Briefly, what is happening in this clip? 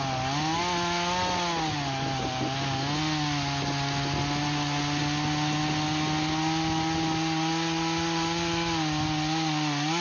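Troy-Bilt TB4218 42cc two-stroke chainsaw running at full throttle while cutting into an oak stump.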